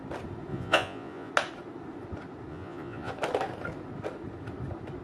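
Hard plastic toy doctor-kit case handled and turned over in the hands: sharp plastic clicks and knocks, the two loudest between a half and one and a half seconds in, then a cluster of smaller clicks and rattles about halfway through.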